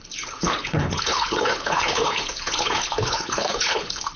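Iodine sanitizer solution sloshing in a plastic bucket and pouring out of a brown glass beer bottle as it is lifted from the bucket, with a few light knocks. It stops shortly before the end.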